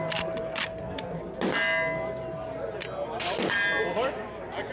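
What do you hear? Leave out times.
Suppressed gunfire.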